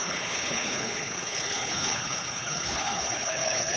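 Steady, echoing din of an indoor soccer game in play in a large metal-walled arena, with faint distant voices in the hall noise.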